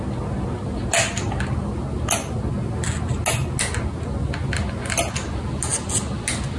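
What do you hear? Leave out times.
Thumb-pump oil can clicking as it is squeezed to squirt oil onto an engine's timing chain: about ten short, sharp clicks at uneven intervals.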